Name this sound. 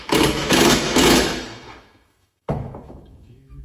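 impact driver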